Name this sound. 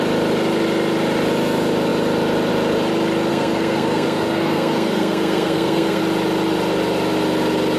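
tractor engine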